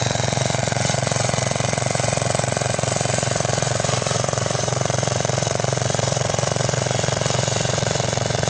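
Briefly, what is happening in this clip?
Cub Cadet garden tractor converted to a tracked bulldozer, its engine running steadily with a rapid chattering beat as it pushes snow with its front blade.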